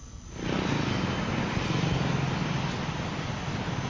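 A steady outdoor background rumble, like traffic, on an open microphone. It fades in about half a second in and then holds steady.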